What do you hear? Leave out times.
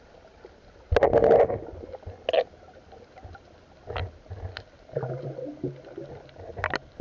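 Underwater bubbling and gurgling of a diver's exhaled air bubbles at the camera, heard through its housing. Knocks and a short loud burst come first.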